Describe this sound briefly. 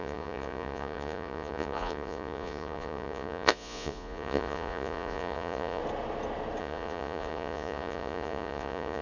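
Semi truck's diesel engine idling, heard from inside the cab, with the turn signal ticking steadily.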